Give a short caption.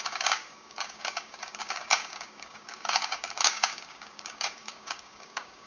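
A 3x3 Rubik's cube being turned fast during a speedsolve: rapid runs of plastic clicking and clacking from the layers, in quick bursts with short pauses between them.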